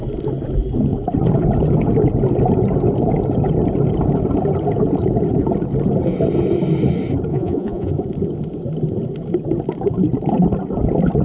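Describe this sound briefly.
Underwater scuba breathing through a regulator.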